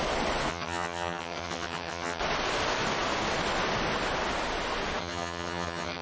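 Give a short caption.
Ocean surf washing onto a beach.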